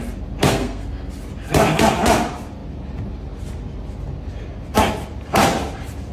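Punches landing on boxing focus mitts: two single smacks, a quick three-punch combination about one and a half seconds in, then two more single smacks near the end.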